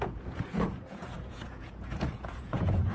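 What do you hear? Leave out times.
Cardboard box being handled on a plastic truck bedliner and cut open with an X-Acto knife: scattered knocks, taps and scrapes of cardboard.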